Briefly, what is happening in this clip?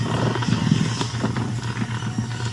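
Mother cat purring steadily close up while her newborn kittens nurse.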